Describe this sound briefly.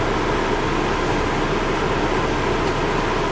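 Steady cabin drone inside a 2002 MCI D4000 transit coach, its Detroit Diesel Series 60 engine running.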